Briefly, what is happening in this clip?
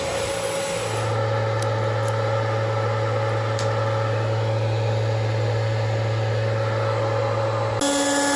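The spindle of a 5.0 Robotics Model 8 CNC router milling 20 mm C250 aluminium plate with an end mill: a steady high whine mixed with cutting noise.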